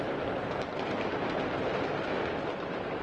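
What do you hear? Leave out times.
Large fireworks display: a continuous barrage of many overlapping bangs that runs without a break.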